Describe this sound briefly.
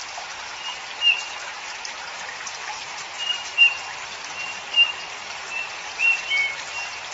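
Eurasian bullfinches singing.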